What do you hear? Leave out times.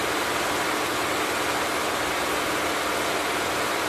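Richpeace 20-head flat embroidery machine running at 1200 RPM, all heads stitching together in one steady, even mechanical running sound that does not let up.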